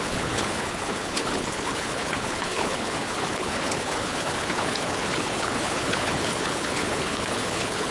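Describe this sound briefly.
Steady rain falling, an even hiss with scattered individual drop taps.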